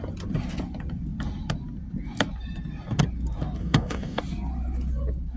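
Clicks and knocks of hands working plastic car interior trim while tucking dash cam wiring, with three sharper knocks in the middle, over a low steady rumble.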